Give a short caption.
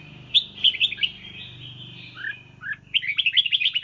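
Red-whiskered bulbul singing.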